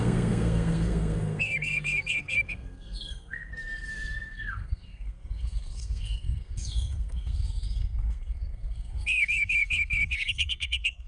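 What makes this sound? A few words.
magpie-robin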